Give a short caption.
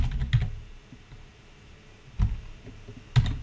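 Typing on a computer keyboard: irregular bursts of keystrokes.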